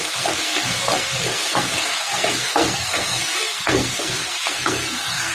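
Diced potato and chopped spinach stalks sizzling in oil in a metal kadhai as they are fried with freshly added spices, while a wooden spatula stirs them, scraping and knocking against the pan about once a second.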